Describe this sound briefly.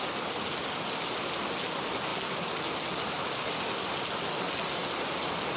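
Recorded rain ambience: steady rain, an even hiss that holds without breaks or changes.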